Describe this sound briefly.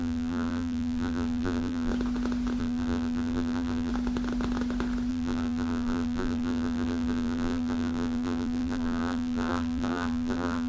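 Long natural fingernails tapping and scratching on a padded manicure armrest cushion.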